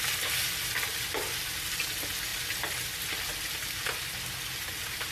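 Chicken thighs frying in hot grapeseed oil in a skillet, a steady sizzle. A few sharp clicks of metal tongs against the pan come through it as the last pieces are placed.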